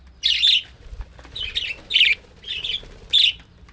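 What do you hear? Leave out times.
A flock of budgerigars chirping and chattering.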